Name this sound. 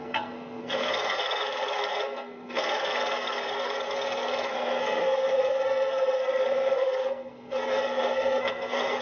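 wood lathe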